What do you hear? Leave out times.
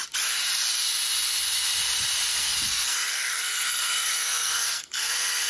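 White Makita DTD153 18V brushless impact driver running free with no load.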